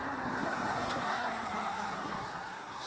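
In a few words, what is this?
car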